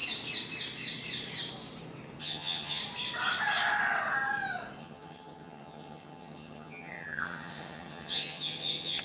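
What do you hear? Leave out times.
Roosters crowing several times.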